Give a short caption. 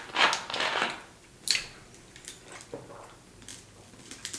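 Plastic water bottle crinkling and crackling as its cap is twisted off. After a quiet spell, more crackles of the thin plastic and swallowing sounds as the bottle is tipped up and drunk from.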